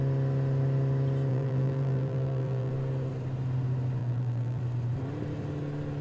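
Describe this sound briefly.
Yamaha NMAX scooter's engine and exhaust droning at a steady cruising speed.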